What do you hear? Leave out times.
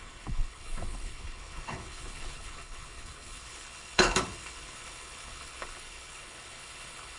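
Sliced blewit mushrooms dry-frying in a nonstick pan with no oil, sizzling as they give off their water. They are stirred.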